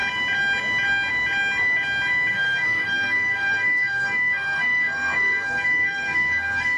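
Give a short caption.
Level crossing warning alarm sounding continuously.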